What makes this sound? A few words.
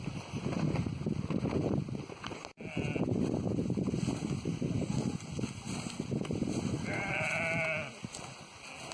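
sheep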